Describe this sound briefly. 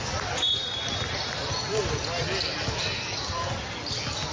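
Basketball game sounds in a large hall: a steady din of many indistinct voices, a ball bouncing on the court, and sneakers squeaking now and then.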